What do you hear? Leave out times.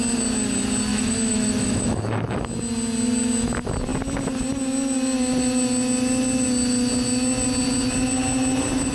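TBS Discovery quadcopter's motors and 9.5-inch Graupner props in flight, heard from the GoPro mounted on the airframe: a steady droning whine whose pitch wavers slightly with throttle.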